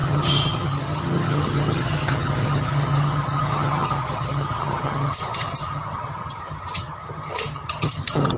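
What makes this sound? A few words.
vehicle engine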